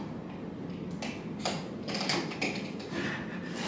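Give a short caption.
Fingers handling and picking at a doll box's clear plastic blister front.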